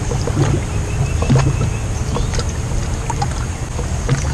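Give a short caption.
Steady low rumble of open air around a small boat on a lake, with a few faint clicks of fishing tackle being handled.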